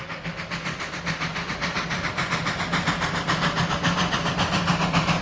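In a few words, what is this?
steam locomotive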